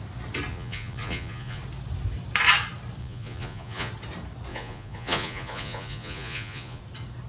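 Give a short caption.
Mountain bike rear wheel being pulled out of the frame: scattered clicks and rattles from the axle, chain and derailleur.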